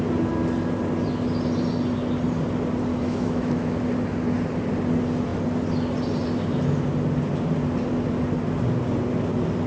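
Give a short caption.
A steady low mechanical rumble with a constant low hum.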